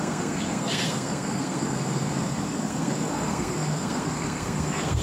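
Outdoor ambience dominated by a steady, high insect trill, with a short chirp about half a second in and a few soft knocks near the end.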